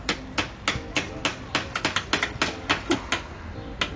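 Small hammer tapping nails through wire mesh into a wooden frame: quick, evenly spaced strikes, about three a second, each with a short ringing note.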